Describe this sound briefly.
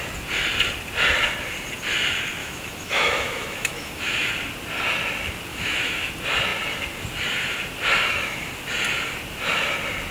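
A cyclist's heavy, laboured breathing close to the microphone.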